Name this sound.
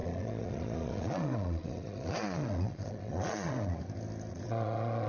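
motorcycle engine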